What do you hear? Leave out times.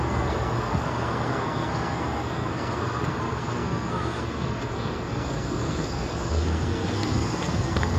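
Steady outdoor background noise, a continuous rumble and hiss with no distinct events.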